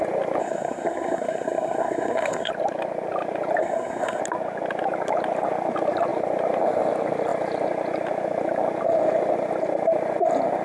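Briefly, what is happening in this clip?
Muffled underwater ambience: a steady rush of water noise, with a few scattered sharp clicks.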